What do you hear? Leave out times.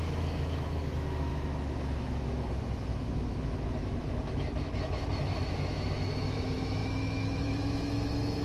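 Super Late Model dirt racing car's V8 engine at racing speed, heard from inside the cockpit. The engine is loud throughout.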